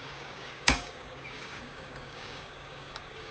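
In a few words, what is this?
heat gun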